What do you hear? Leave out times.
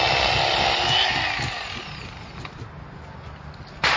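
Electric fillet knife running as it cuts into a fish.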